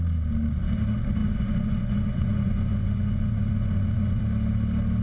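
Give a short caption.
X15 super pocket bike's small engine running hard, heard close from a camera mounted on the bike.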